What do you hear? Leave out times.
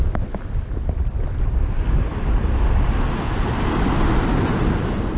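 Small waves breaking and washing up the sand at the water's edge, with wind buffeting the microphone as a low rumble underneath.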